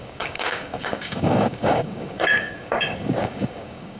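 A run of sharp clicks and crackles from a small plastic capsule being handled and twisted over a stainless-steel pot, with a loud ringing metallic clink about two and a half seconds in and a lighter one just after.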